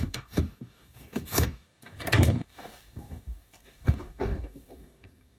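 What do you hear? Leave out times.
A string of short household handling sounds: separate clicks, knocks and light thuds with some rustling of knitwear, as someone dresses and moves things around a small room.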